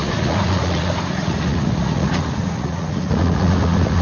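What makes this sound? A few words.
outboard motor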